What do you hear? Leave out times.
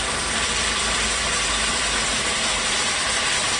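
Clams simmering in white wine in a frying pan as the wine reduces: a steady, soft sizzle.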